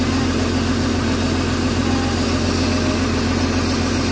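Hyundai excavator's diesel engine running steadily at a constant pitch, a loud, even hum.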